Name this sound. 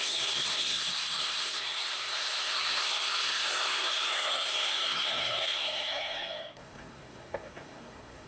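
angle grinder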